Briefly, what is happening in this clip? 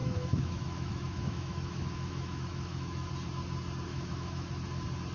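Fishing boat's engine running with a steady drone.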